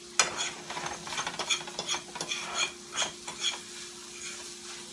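Metal fork scraping and clicking irregularly against a frying pan as sautéed flaked salmon with peppers and onions is stirred. The strokes start about half a second in and thin out over the last second or so.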